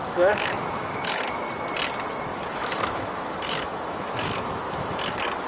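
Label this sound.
ratchet spanner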